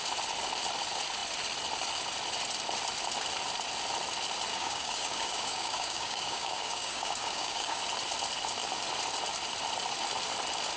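Steady bubbling hiss of water boiling in a thin aluminium cook pot over a methanol jet stove, the stove burning its last fuel just before run-out.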